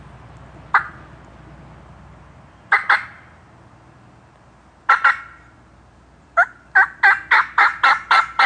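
Turkey calling: a single sharp note, then two pairs of notes, then a quick run of about eight yelps near the end.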